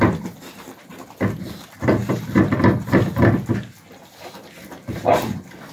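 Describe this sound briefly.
Central Asian Shepherd (Alabai) puppies eating from metal bowls.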